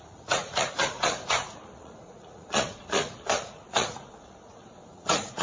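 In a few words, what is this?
nail gun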